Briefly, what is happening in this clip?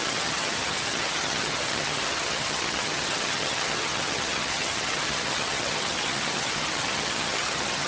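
Steady loud static hiss from a wireless camera receiver with no signal, cutting in abruptly as the camera's transmitter goes off.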